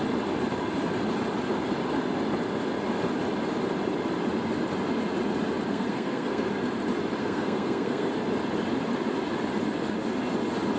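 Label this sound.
freight train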